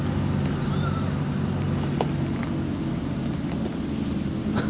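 A steady low mechanical hum, like a motor or engine running, with a couple of faint clicks.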